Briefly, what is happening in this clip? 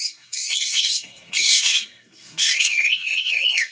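Pet sun conures calling.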